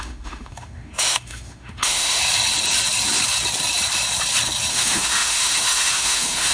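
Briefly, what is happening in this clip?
A plastic bag crackling and crinkling as a dog moves with its head stuck inside it.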